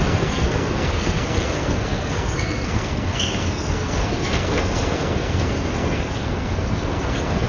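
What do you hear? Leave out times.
Freight train of pulp boxcars rolling past: a steady rumble of steel wheels on the rails with scattered clicks.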